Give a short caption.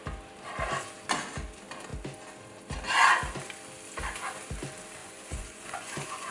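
Beaten egg sizzling in a non-stick frying pan, with a spatula scraping across the pan as the egg-coated bread is turned.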